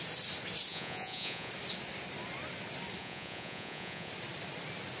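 A bird calling: three quick, sharp, high-pitched calls in the first two seconds, each dipping slightly in pitch, then a fainter fourth.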